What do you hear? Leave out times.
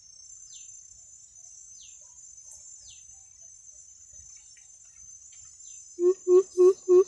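Steady high insect drone with a few faint, thin, falling bird chirps.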